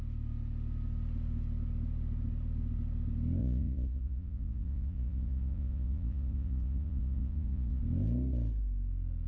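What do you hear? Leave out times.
A 2012–2015 Honda Civic Si's 2.4-litre four-cylinder engine heard through a K-Tuned 3-inch cat-back exhaust while driving: a steady low exhaust drone at cruise.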